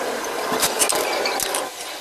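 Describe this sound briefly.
Soldering iron and tweezers working bare copper wire onto transistor legs: scattered sharp clicks and ticks of metal touching metal over a faint hiss.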